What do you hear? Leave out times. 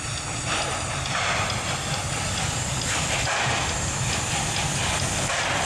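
Px29 narrow-gauge steam locomotive approaching and passing with its train. Regular exhaust beats grow louder.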